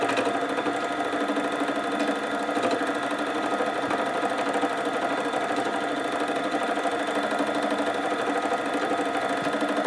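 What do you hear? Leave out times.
Simplicity 12-needle deluxe felting machine running at a steady speed, its needles punching wool into the felt base as the piece is moved under them. A steady, even mechanical hum with no change in speed.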